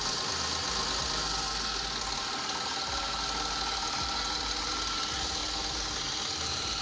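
Sonalika DI 50 RX Supreme tractor's diesel engine running steadily at a constant speed after its repair.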